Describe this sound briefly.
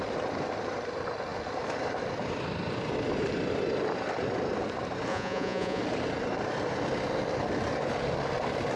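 Off-road motorcycle running along a gravel track: a steady engine note with tyre and wind noise.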